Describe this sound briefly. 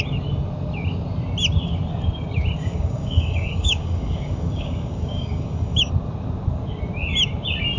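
Birds chirping.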